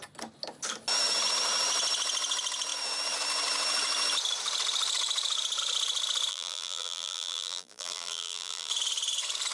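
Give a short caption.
Milwaukee cordless drill driving a Lenox hole saw into a thick cast turbo exhaust manifold: a steady grinding cut with a high squeal, stopping and starting several times.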